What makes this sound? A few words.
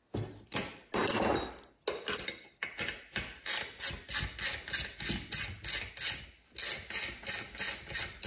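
ratchet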